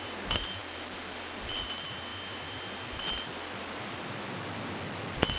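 A small Capri bell rung a few times. There is a sharp struck ring about half a second in, a longer ring over the middle, and another strike near the end, all high-pitched over a steady hiss.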